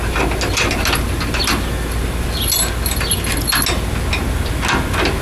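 Padlock being fitted through a trailer coupler's latch: a scattered series of small metal clicks and clinks as the shackle and lock body are handled and pushed into place.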